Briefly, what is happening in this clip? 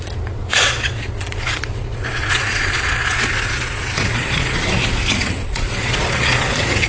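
Hard plastic toy trains being handled and set down.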